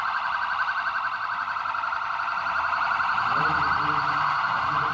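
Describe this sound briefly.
Several police vehicle sirens wailing at once as a convoy drives past, their overlapping rising and falling tones blending into one continuous wail.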